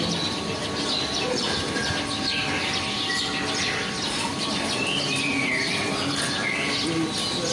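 Hill mynas calling: a scatter of short chirps and whistles, including a longer falling whistle about four and a half to five and a half seconds in.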